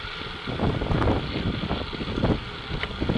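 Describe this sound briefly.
Wind buffeting the microphone of a camera mounted on a road-racing bicycle riding in a peloton.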